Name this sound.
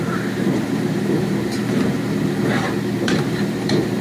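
saucepan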